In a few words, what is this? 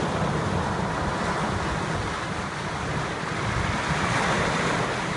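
ocean waves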